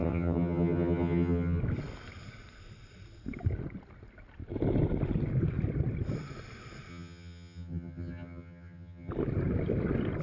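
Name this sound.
scuba bubbles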